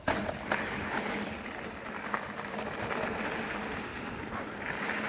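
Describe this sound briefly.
Mountain bike rolling fast down a dirt and gravel trail: a steady rush of wind on the camera's microphone mixed with tyre noise on the dirt, with a few louder knocks and rattles from bumps along the way.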